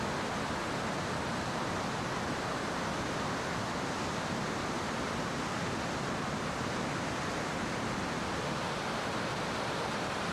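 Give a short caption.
Rushing river water, a loud steady noise with no breaks.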